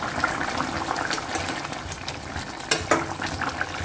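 Watery fish curry simmering in a metal kadai, bubbling with small crackles, while a steel spoon stirs it. About three seconds in, the spoon knocks once against the pan with a short ring.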